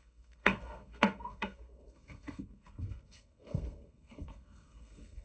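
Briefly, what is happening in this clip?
Handling noise.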